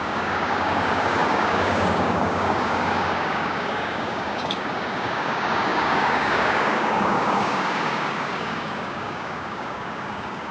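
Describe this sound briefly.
Road traffic passing: two vehicles go by one after the other, their tyre and engine noise swelling and fading.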